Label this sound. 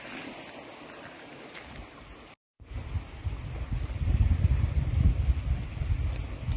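livestock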